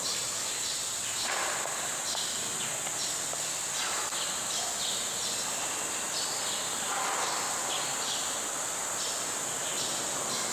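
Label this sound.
insects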